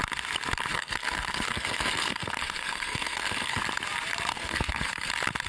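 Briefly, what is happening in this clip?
Waterfall spray and droplets striking an action camera's housing.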